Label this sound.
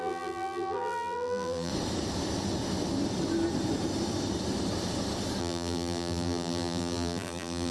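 train horn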